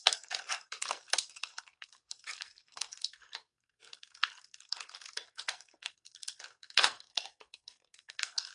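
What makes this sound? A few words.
plastic wrapper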